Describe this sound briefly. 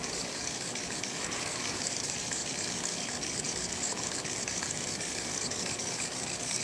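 Steady, faint hiss of room tone, with no distinct sound standing out.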